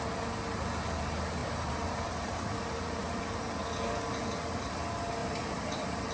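A motor running steadily: a low drone with a faint constant whine that drops out for a couple of seconds and comes back.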